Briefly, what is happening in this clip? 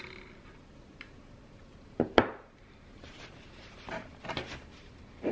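Metal lug cap on a glass jar being twisted open, a run of grating clicks and scrapes.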